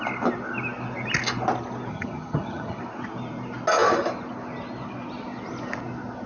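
Pressure cooker lid being handled through a cloth and taken off: a few faint metal clicks and scrapes, then one sharp metal clatter about three and a half seconds in.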